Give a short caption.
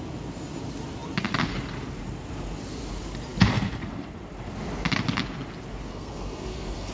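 Fireworks display: fans of gold comets firing.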